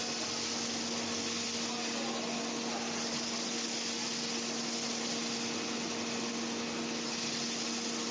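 Automatic spiral-potato frying machine running: a steady machine hum under a constant hiss of hot oil bubbling as the skewered potatoes pass through the fryer.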